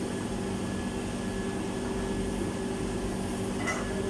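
Steady, even mechanical hum of commercial kitchen equipment, several low tones held without change over a faint noise.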